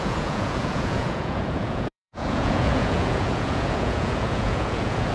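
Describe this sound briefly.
Steady rushing noise with no clear pitch or rhythm.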